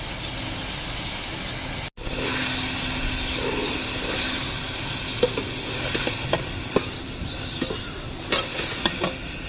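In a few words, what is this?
ladle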